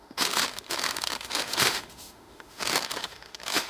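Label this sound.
plastic bag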